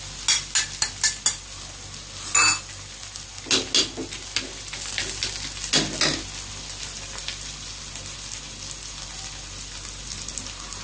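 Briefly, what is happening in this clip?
Egg omelette with chopped vegetables sizzling in oil in a wok, while a spatula scrapes and knocks against the pan.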